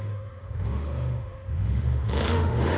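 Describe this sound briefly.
Off-road race truck's engine revving hard while driven, its pitch climbing and dropping over and over as the throttle is opened and closed.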